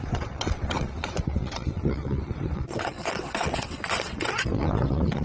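Skateboard wheels knocking down concrete steps: a run of irregular clacks and knocks, thickest and loudest about two and a half to four seconds in.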